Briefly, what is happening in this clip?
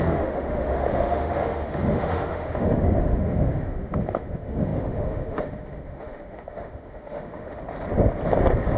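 Nissan Patrol off-roaders wading through a shallow river: water churning and splashing around the wheels over the engines running, with wind buffeting the microphone.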